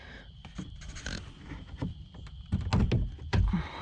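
Plastic trim clips on a Lexus GS300's rear deck trim being popped up with a clip fork, with the trim being handled: scattered light clicks, then a few sharp knocks about two and a half seconds in.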